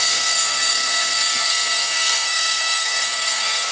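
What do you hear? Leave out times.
AC TIG welding arc buzzing steadily as a bead is laid on aluminium with filler rod. The buzz changes tone and loudness abruptly several times.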